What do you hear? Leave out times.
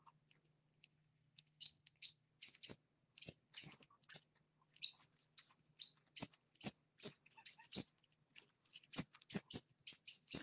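Baby parrots in a nest bowl chirping.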